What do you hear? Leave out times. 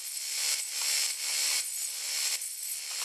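Woodland Mills HM122 portable bandsaw sawmill running, its engine steady and the band blade hissing through a log.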